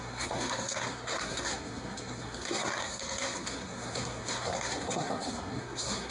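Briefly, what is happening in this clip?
Six-week-old Basenji puppies scuffling and playing on newspaper: irregular bursts of paper crinkling and rustling.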